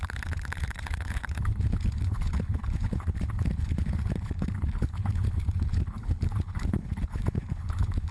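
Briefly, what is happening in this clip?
Wind buffeting a handlebar-mounted action camera's microphone as a mountain bike rolls fast down a dirt trail, with constant rattling and clatter from the bike and the loose camera mount over the bumps.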